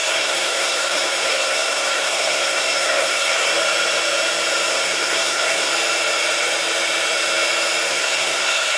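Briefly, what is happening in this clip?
Craft embossing heat tool running with a steady fan whir, blowing hot air to melt embossing powder on a stamped piece.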